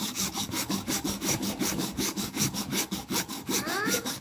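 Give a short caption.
Hand saw cutting through a Titleist Pro V1 golf ball held in a clamp: rapid, even back-and-forth strokes.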